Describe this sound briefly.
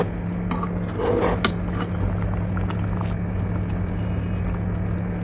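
Green masala paste frying in oil in a pan, bubbling and sizzling as it cooks down until the oil separates at the sides, with a few sharp pops and clicks; a steady low hum runs underneath.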